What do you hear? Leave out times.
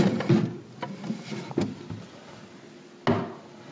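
Clicks and knocks from handling a wooden stereo console cabinet.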